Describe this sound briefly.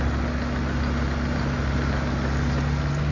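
Volvo ECR88 compact excavator's diesel engine running steadily, its pitch shifting slightly a couple of times as the boom and bucket are worked.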